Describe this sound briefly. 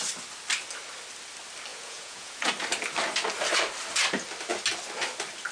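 Basenji puppy's claws scrabbling and tapping on a cardboard box and newspaper.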